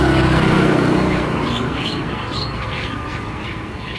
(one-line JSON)
{"title": "本福村, Liuqiu Township - Birds singing", "date": "2014-11-01 09:19:00", "description": "Birds singing, Traffic Sound\nZoom H2n MS +XY", "latitude": "22.35", "longitude": "120.38", "altitude": "2", "timezone": "Asia/Taipei"}